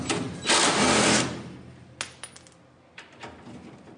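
A cordless power tool runs for about a second, backing out a bolt of the accelerator pedal bracket on a steel firewall. About two seconds in, a small metal fastener drops and bounces with a bright ring and a few lighter clicks.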